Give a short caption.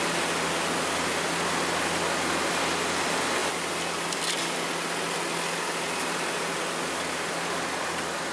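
Diesel engines of asphalt-paving machinery (paver, road roller and dump truck) running steadily at work, with a constant low engine hum.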